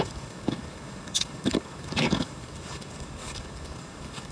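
A few faint, short snips and taps from small spring-type thread snips cutting stitching thread and being handled on a cutting mat, the loudest about two seconds in.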